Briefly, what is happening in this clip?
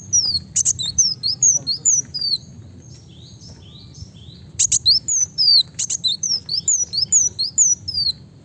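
Ruby-cheeked sunbird (kolibri daun) singing.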